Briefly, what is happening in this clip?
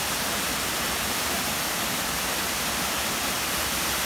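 Nunobiki waterfall rushing steadily, an even hiss of falling water with no change.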